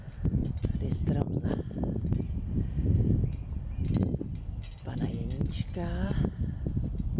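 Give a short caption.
Strong wind buffeting the microphone.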